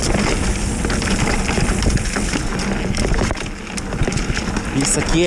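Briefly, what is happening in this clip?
Oggi Cattura Pro mountain bike ridden fast down a bumpy dirt single track: wind buffeting the microphone, with tyres rolling over dirt and the bike's parts rattling in many short clicks and knocks.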